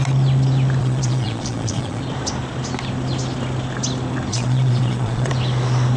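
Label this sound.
motor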